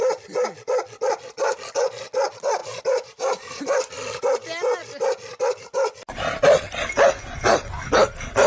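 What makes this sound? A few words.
dog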